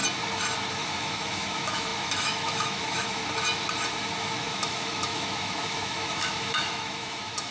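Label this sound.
frying pan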